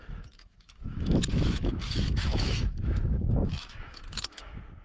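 Metal clicks of via ferrata carabiners on the steel safety cable, with a loud rushing noise and deep rumble for a few seconds in the middle.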